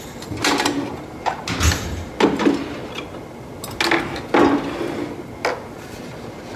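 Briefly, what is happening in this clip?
Decorative pieces being picked up and set down on wooden hutch shelves, including a glass jar: scattered knocks and light clinks.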